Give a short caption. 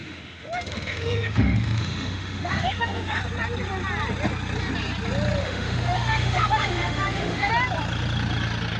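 Farm tractor's diesel engine running as it works a front-mounted hydraulic loader, growing louder and quieter as it is worked, with people talking over it.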